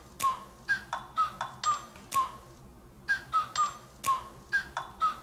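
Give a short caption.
Sparse intro of a hip-hop backing track.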